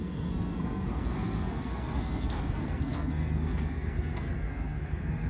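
Diesel locomotive engine running with a steady low rumble.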